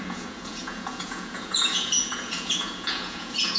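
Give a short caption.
Table tennis rally: a celluloid ping-pong ball clicking sharply off the bats and table in quick succession.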